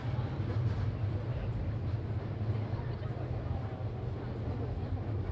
Soundscapes > Urban
passadeira IV
Recorded with an old Zoom H2N, crossing Ueno, in Tokyo.
cityscape, crossing, field-recording, japan, tokyo, ueno